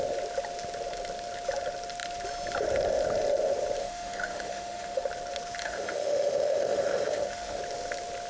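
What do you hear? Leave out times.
Underwater sound picked up through a camera's housing.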